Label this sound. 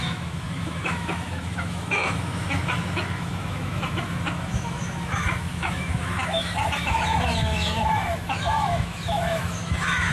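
chicken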